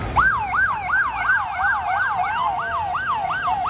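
Police motorcycle sirens in yelp mode: a fast rising-and-falling wail about three times a second that starts just under half a second in, with a second siren overlapping it for the first couple of seconds.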